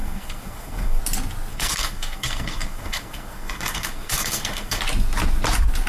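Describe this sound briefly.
Typing on a computer keyboard: irregular key clicks.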